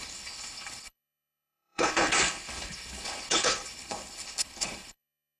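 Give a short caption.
Hot butter sizzling steadily in a frying pan.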